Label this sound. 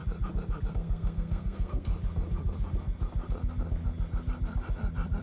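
throb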